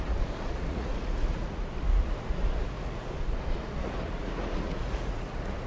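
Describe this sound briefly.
Waves breaking and surf churning in a rough inlet, with heavy wind buffeting the microphone and a boat's outboard engine running underneath.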